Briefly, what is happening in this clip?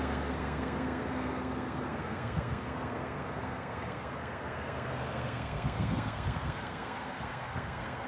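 Road traffic on a town street: a steady rush of passing cars.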